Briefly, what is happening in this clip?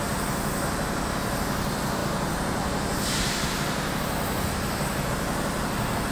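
Gas torch flame heating the rim of a dented motorcycle wheel for straightening: a steady, unbroken hiss-roar.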